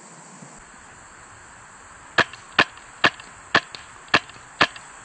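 Scoped airsoft rifle fired seven times in quick semi-automatic succession, about two shots a second, each a sharp snap.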